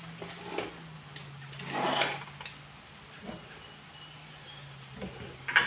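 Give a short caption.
Scattered light clicks, taps and a few sharper knocks of hand work under a car's front bumper: screws and mounting parts being handled and fitted by hand. A faint steady hum runs underneath.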